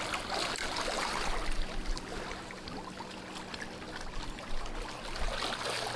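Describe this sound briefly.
Small waves lapping and splashing against the rocks of a riprap shoreline, swelling and easing irregularly.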